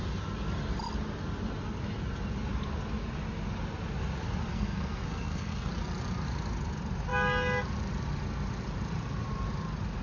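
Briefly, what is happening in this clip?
Steady low rumble of slow city traffic heard from inside a car.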